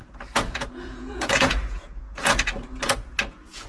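Several sharp, irregular clicks as the tractor's ignition key is turned. The engine does not crank because the battery is flat.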